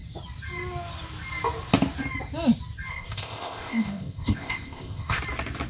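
Chickens clucking a few short times over a low background rumble, with a few clicks of metal pots and bowls being handled.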